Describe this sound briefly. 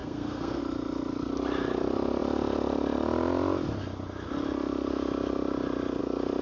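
Suzuki DR-Z400S single-cylinder four-stroke engine held at high revs, pulling the dirt bike through deep sand.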